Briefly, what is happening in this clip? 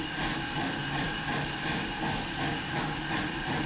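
Virginia & Truckee No. 25, a 4-4-0 steam locomotive, running along with a steady busy noise of exhaust and running gear.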